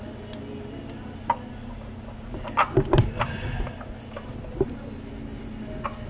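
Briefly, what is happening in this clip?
Sharp knocks and clicks of hand work on an oil feed line fitting in a cramped engine bay: a single click.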